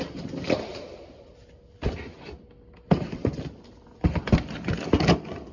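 Cardboard boxes and a shrink-wrapped pack of plastic soda bottles being set down and moved on a tiled floor: irregular thuds and knocks, in about five clusters.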